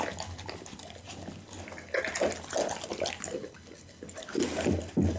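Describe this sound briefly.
Pit bull chewing and swallowing boiled loach close to the microphone: irregular wet smacking and chomping, coming in bursts with short pauses.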